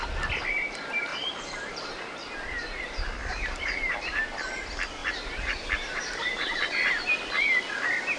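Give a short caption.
Mallards quacking now and then, with other birds chirping throughout.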